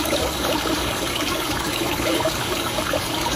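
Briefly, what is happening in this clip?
Steady trickle and splash of running water in a goldfish pond.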